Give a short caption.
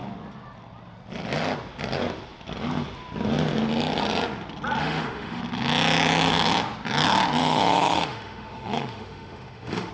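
Rough-truck race truck engine revving up and easing off again and again as it is driven over a rough dirt course, its pitch climbing and dropping with the throttle.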